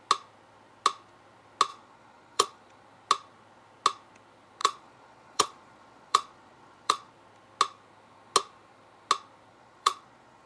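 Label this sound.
ticking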